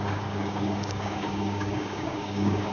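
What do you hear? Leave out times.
Whirlpool FL 5065 front-loading washing machine tumbling its load in rinse water: the drum motor hums and water sloshes as the drum turns.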